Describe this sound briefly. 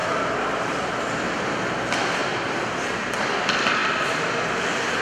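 Ice hockey play in an indoor rink: a steady wash of skates on ice.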